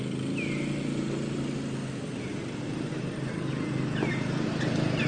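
A motor vehicle's engine runs steadily nearby, with a few short, falling bird chirps over it.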